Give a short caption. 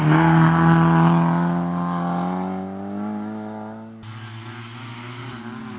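Racing cars taking a tight bend one after another, each engine revving high, falling away as it brakes and rising again as it accelerates out; four loud passes, with abrupt breaks between some of them.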